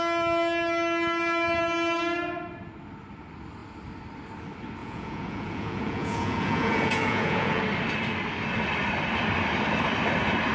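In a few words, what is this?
train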